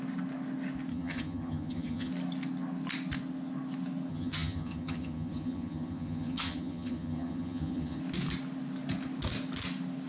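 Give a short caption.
Plastic pistol-grip mini tripod being handled and adjusted.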